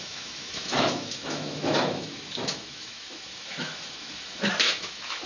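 Cleaver chopping through a boiled chicken onto a wooden chopping block: several separate heavy chops spaced unevenly, over a steady hiss.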